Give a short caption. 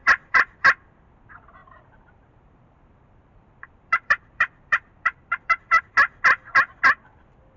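Two series of loud hen turkey yelps on a turkey call.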